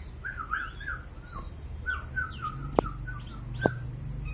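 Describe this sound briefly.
Caged oriental magpie-robin (kacer) singing a fast, unbroken run of short chattering notes, worked up in its puffed-out 'mbagong' display.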